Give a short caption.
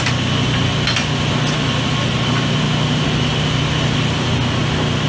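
Sawmill circular saw bench running steadily, with several loud passes of the blade ripping lengthwise through teak planks.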